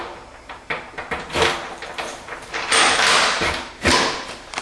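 A key rattling and clicking in a door lock as a front door is unlocked, with several sharp clicks and a longer, louder rasping rattle about three seconds in.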